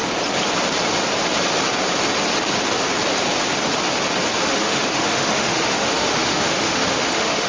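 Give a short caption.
Steady rain falling on a car's roof and windscreen, heard from inside the cabin.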